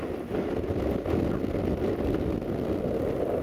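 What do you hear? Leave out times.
Blizzard wind buffeting the microphone.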